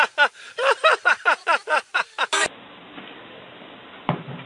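A person's voice in quick repeated bursts, about four or five a second, each rising and falling in pitch, in the manner of laughing or whooping. It stops abruptly about two and a half seconds in, leaving a low steady hum with one sharp knock near the end.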